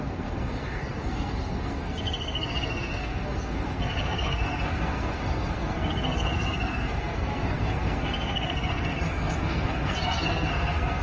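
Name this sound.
diesel locomotive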